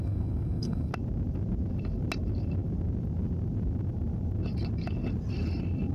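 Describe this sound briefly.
Car driving along a rough dirt track, heard from inside the cabin: a steady low rumble of engine and road noise.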